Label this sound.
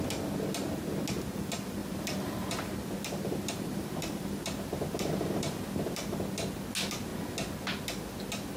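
cuckoo clock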